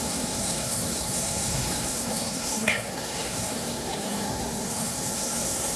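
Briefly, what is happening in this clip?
Bath bomb fizzing in a basin of water, a faint steady hiss.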